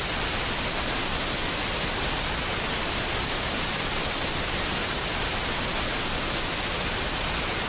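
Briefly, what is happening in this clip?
Waterfall rushing.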